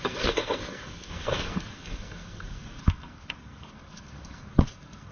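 A metal tool clicking and scraping against a brake caliper bracket while brake grease is spread on, with three sharp clicks: one at the start, one about two and a half seconds in and one near the end. A low steady hum runs underneath.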